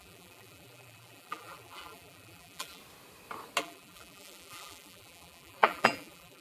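A spoon stirring diced orange peel in water in a saucepan, scraping and clinking against the pan several times, with two louder knocks close together near the end.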